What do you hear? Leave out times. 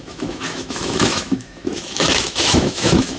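Plastic wrapping being torn off a cardboard box and crumpled up, in irregular crinkles and crackles.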